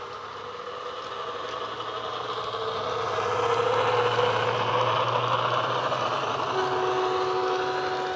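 Bachmann OO-gauge Class 70 model's DCC sound decoder playing a Class 70 diesel engine sound through its small speakers, getting louder as the locomotive passes close by and easing off as the container wagons follow.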